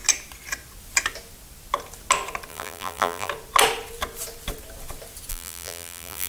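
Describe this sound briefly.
Metal clinks, taps and scrapes of Caterpillar D2 fuel injection pump units being handled and set down by hand onto the cast-iron pump housing.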